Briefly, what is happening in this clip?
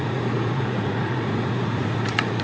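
Typing on a backlit computer keyboard.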